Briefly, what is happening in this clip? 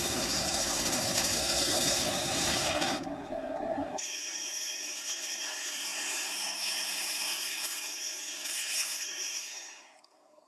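Wood lathe spinning a cherry bowl blank while a gouge cuts it, a loud, dense scraping hiss of shavings.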